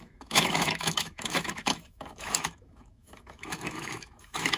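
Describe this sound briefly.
Plastic toy trains and track pieces being handled: irregular bursts of clicking, rattling and scraping plastic.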